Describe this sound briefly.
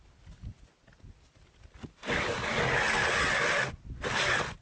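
Wooden and metal camper wreckage being pulled apart: scattered knocks and cracks.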